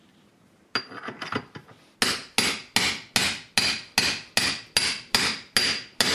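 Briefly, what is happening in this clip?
Hammer striking a hex-shaft bearing punch set in a steel gear to drive its needle roller bearing, metal on metal with a short ring on each blow. A few light taps come first.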